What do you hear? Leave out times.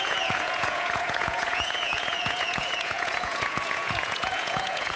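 Large studio audience applauding steadily, a standing ovation of many hands clapping, with some voices calling out over the clapping.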